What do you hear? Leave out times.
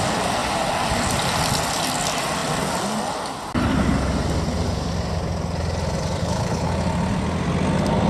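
A pack of road cyclists rides past close by: a rush of tyres on asphalt with scattered clicks.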